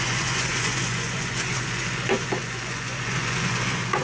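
Oyster and shimeji mushrooms sizzling and bubbling in a hot frying pan, sitting in the water they have released, which stops them browning. A steady hiss with a few sharp clicks, the loudest about two and four seconds in.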